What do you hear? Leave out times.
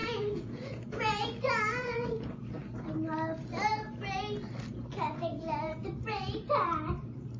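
A boy singing wordlessly to himself in about four short, wavering phrases while chewing.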